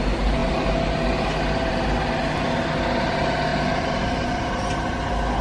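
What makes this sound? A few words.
mechanical hum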